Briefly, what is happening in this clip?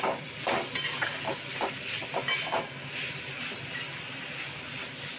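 A spatula scrapes and clatters against a pan as strips of pointed gourd are stirred in hot oil over a steady sizzle.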